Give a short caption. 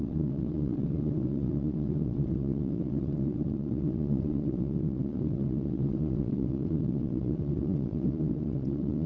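Steady low rumble inside the cabin of a Boeing 737-700 as it taxis, the CFM56-7B engines running at low taxi power.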